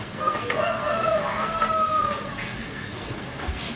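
A rooster crowing once, a single long call of about two seconds that starts about half a second in, faint over background hiss.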